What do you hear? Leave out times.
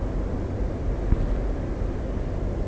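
Steady low background rumble of room noise.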